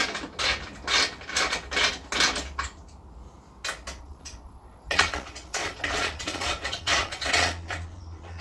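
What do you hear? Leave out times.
Hand tool working on the metal bolts of a moped frame: scattered sharp clicks and knocks.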